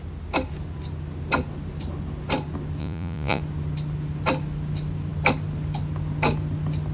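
Clock ticking steadily about once a second, with fainter ticks in between, over a low steady hum.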